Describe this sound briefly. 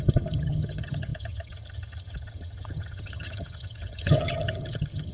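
Underwater sound heard through an action camera's waterproof housing: a muffled low rumble of moving water with gurgles and scattered sharp clicks and knocks.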